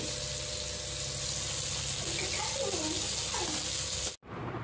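Fish shallow-frying in oil in a pan: a steady sizzle that cuts off abruptly about four and a half seconds in, giving way to a duller steady background noise.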